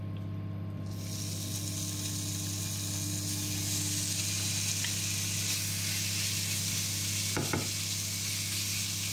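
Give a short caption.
Diced chicken thigh pieces going into hot oil in a nonstick frying pan.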